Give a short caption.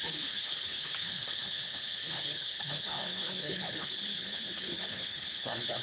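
Insects keep up a steady, high-pitched drone. Fainter, broken calls come and go underneath.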